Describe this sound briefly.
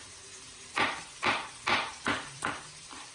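Chef's knife chopping elephant garlic cloves on a plastic cutting board.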